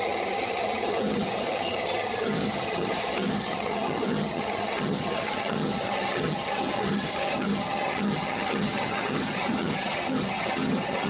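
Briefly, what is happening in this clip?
SR Schools Class 4-4-0 No. 925 steam locomotive hissing steadily with steam.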